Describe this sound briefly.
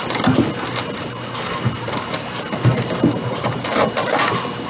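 Scratchy, crackling handling noise of a burlap-ruffle wreath on a foam board as a pipe cleaner is pushed through the board.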